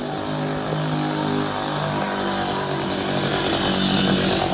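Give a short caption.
A motor passing by.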